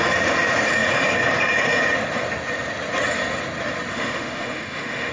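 Diesel engine of a heavy logging truck pulling uphill on a muddy dirt road, fading as the truck moves away, with a steady high whine over it.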